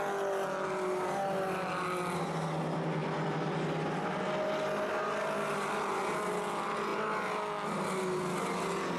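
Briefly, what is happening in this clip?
A field of four-cylinder Pro Stock race cars running laps on a short oval track. Several engines are heard at once, their pitch rising and falling again and again as the cars accelerate and lift through the turns.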